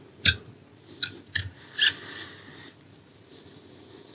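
Air rifle barrel being pushed into its metal block: a few light metal clicks with a brief scrape, then one sharp click near the end, the loudest.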